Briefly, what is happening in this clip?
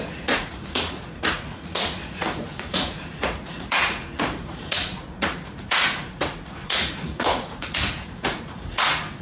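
A child doing jumping jacks barefoot.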